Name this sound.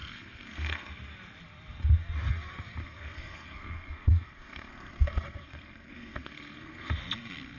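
motorcycle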